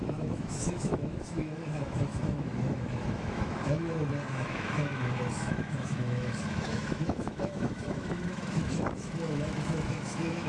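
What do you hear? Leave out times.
Steady rush of breaking ocean surf and wind, with indistinct talking running through it.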